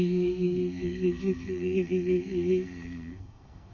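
A man crying in one long, drawn-out, wavering wail held on a low pitch, which stops about three and a half seconds in.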